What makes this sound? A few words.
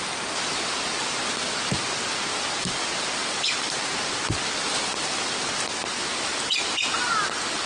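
rain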